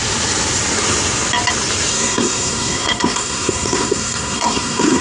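A metal ladle stirring pieces of sheep meat in an aluminium pot, clinking sharply against the pot's sides about six times over a steady hiss of the meat cooking.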